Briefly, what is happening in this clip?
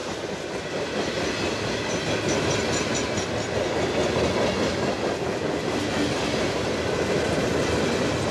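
A freight train's low rumble building as it approaches.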